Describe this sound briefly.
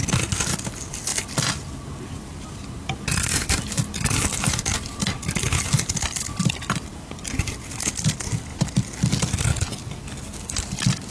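A flat metal blade shaving curls off a hard bar of soap in repeated crisp scraping strokes, with small crackles as the shavings break away.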